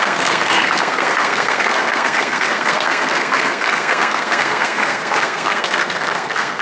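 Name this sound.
applause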